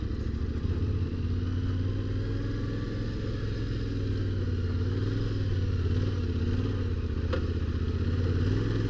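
Adventure motorcycle engine running at a steady, moderate throttle while the bike is ridden through soft, rutted sand. A small click is heard about seven and a half seconds in.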